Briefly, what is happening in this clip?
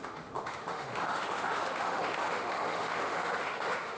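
Audience applauding.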